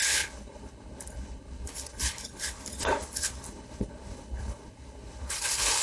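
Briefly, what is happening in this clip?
A plastic rice paddle stirring rice in a glass bowl.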